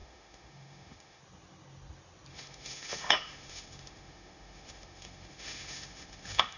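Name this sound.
tap water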